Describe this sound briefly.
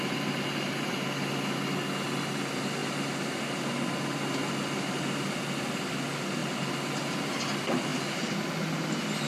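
Heavy truck engine running steadily.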